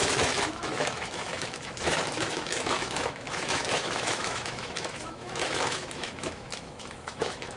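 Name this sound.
plastic bag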